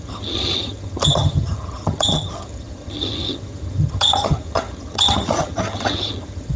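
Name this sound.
keyboard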